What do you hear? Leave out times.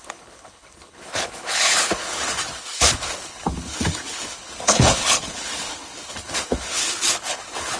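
Nylon fabric rustling and crinkling as an inflatable sleeping pad and a stuff sack are handled.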